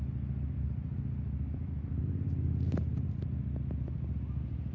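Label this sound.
jet airliner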